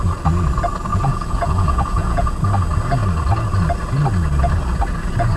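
A car's indicator relay ticking steadily, about two to three clicks a second, over a low rumble inside the car's cabin.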